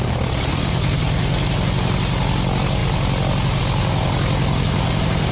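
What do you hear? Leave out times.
Waco YMF-5 biplane's Jacobs seven-cylinder radial engine and propeller running at low taxi power, a steady, even throb, with wind hiss on the microphone.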